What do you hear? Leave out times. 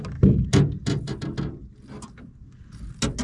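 Irregular knocks and thumps on an aluminum fishing boat as a landing net holding a freshly caught fish is swung aboard and set down on the deck, with the fish flopping in the net. About a dozen sharp hits.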